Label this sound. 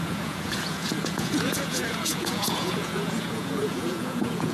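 knocks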